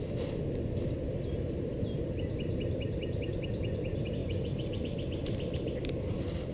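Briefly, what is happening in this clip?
Outdoor ambience: a steady low rumble with a bird calling in fast trains of short, repeated chirps.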